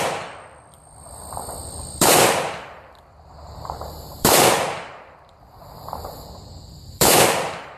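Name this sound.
revolver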